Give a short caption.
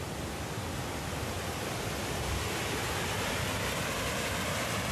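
A rocky mountain stream rushing down small waterfalls.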